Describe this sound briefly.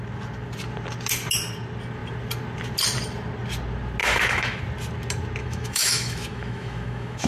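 Brake parts being handled: scattered metallic clinks and taps as pads, bolts and the caliper bracket are picked up and set down. Brief rustling comes from a new brake pad box and its plastic-wrapped hardware being opened.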